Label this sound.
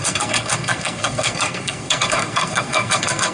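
ratchet wrench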